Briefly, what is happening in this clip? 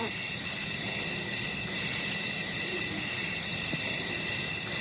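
Steady chorus of insects, a continuous high buzzing at several pitches at once, with no break or change.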